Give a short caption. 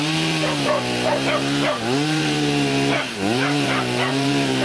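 Chainsaw running at high revs.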